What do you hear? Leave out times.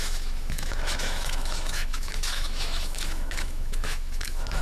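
Brown cardstock being folded along its score lines and creased by hand, with repeated crackles and rustles of stiff paper bending and sliding on the table.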